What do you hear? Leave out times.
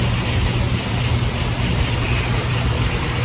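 Steady low outdoor rumble and hum, with a faint even hiss over it and no distinct events.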